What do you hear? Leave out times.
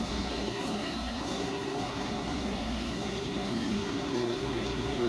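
Daniels 200 lb quad mixer running: its electric motor and roller-chain sprocket drive turning steadily, a constant hum with a few steady tones.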